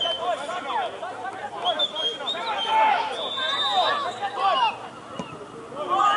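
Indistinct talk and chatter of men close to the microphone, with a murmur of other voices behind.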